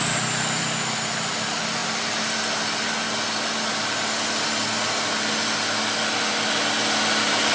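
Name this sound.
truck engine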